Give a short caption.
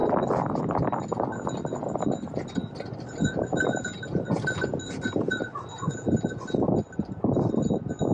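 Side-by-side utility vehicle driving across a rough grassy field: its engine and rattling body are loud throughout, with a steady thin high whine over them.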